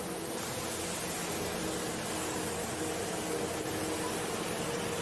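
Steady city street traffic noise heard from a moving e-bike, with a few faint steady humming tones running through it.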